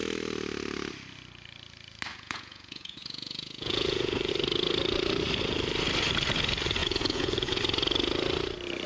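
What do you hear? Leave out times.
Turbocharged Predator 420cc single-cylinder engine on a drift trike running hard at full throttle.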